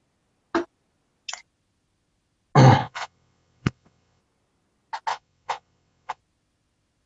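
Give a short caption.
Dead-silent, gated video-call audio broken by a scattering of short faint clicks.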